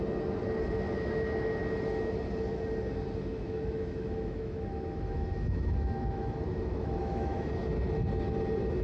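Twin jet engines of a taxiing Airbus A320-family airliner running at idle: a steady whine over a low rumble.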